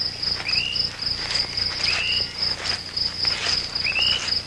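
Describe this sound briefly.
Crickets shrilling in a steady high tone.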